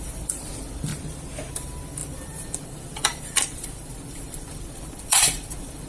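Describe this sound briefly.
Handling noise from a plastic USB wall charger and a USB cable being picked up, turned over and laid down on a mat: scattered light clicks and taps, with a handful of sharper clicks standing out.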